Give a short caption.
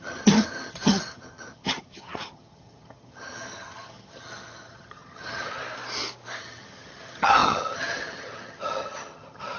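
A person breathing hard in irregular, gasping breaths, some catching sharply.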